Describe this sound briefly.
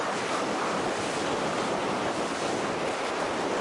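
Wind rushing and buffeting over a body-mounted action camera's microphone in fast speed-riding flight, a loud rumbling hiss.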